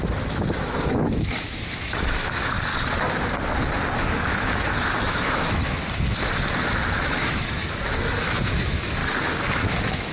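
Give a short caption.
Wind rushing over the action camera's microphone during a fast mountain-bike descent, with tyres rolling over dirt and many small knocks and rattles from the bike over bumps.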